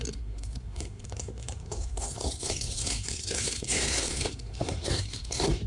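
Fingers picking at and peeling the sealed flap of a cardboard headphone box, faint. A few small scratches and clicks, then a longer papery tearing rasp from about two to five seconds in, and a couple of sharper clicks near the end.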